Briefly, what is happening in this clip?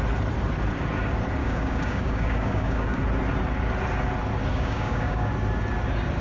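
Steady outdoor city background noise: an even low rumble of road traffic, with faint voices in the distance.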